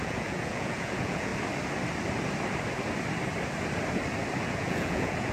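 Steady rush of surf breaking on a sandy beach, mixed with wind buffeting the microphone.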